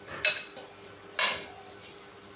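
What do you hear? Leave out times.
Raw chicken mince being mixed by hand in a glass bowl. Three sharp clinks against the glass come at uneven moments, with soft squishing sounds in between.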